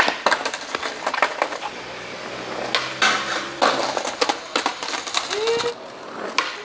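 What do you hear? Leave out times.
Skateboard on the street.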